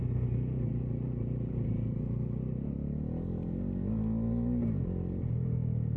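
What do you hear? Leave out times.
Bajaj Dominar 250's single-cylinder engine running under way, its note rising and falling with the throttle.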